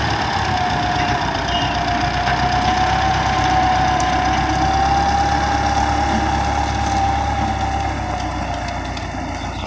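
Diesel engine of a Russian-built tractor running under load as it drags a tine cultivator through scrub: a low rumble with a steady high whine over it. It fades over the last couple of seconds as the tractor pulls away.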